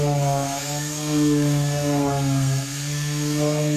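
Electric random-orbit sander running against a fibreglass boat cabin, a steady motor whine with a sanding hiss, its pitch wavering slightly and sagging briefly as the pad is pressed into the surface.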